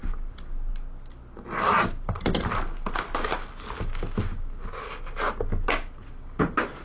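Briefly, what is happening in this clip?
Plastic shrink wrap torn and crinkled off a trading-card box.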